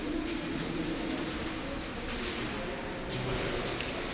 Hauptbahnhof Trier, Deutschland - hall ambience
waiting for departure at Trier main station.
(Sony D50, OKM2)
4 March 2014, ~15:00